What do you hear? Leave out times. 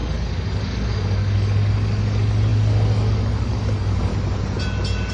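Road traffic rumbling over the grade crossing.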